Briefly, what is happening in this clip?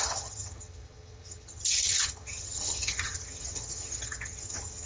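Dry, crispy soap flakes from recycled soap roses being scooped and crumbled by hand.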